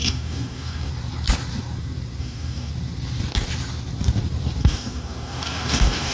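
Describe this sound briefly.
A seam ripper cutting the stitches of a worn fabric handbag lining.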